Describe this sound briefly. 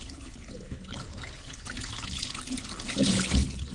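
Tap water running into a sink and splashing over pickled mustard greens as they are rinsed and squeezed by hand, with the wet splatter swelling and easing. A few dull bumps sound along the way.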